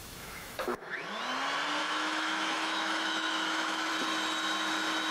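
A short knock about half a second in, then an electric router starts up with a rising whine and settles into a steady high-speed run, spinning a 14-degree, 3/4-inch dovetail bit.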